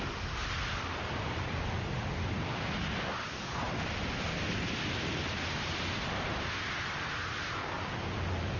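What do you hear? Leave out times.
Freefall wind rushing hard over the skydiver's camera microphone.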